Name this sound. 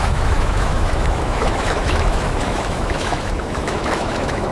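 ocean waves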